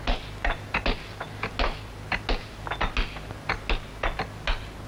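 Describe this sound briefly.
Stonemasons' hammers striking chisels on sandstone.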